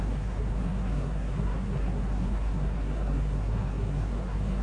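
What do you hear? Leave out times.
Steady low hum with a constant hiss underneath, unchanging throughout.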